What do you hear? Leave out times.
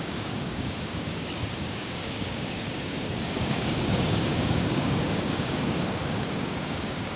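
Ocean surf breaking on a sandy beach.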